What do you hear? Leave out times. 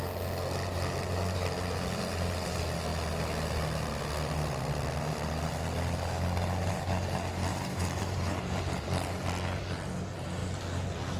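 A pulling tractor's diesel engine running hard under load as it drags a weight-transfer sled.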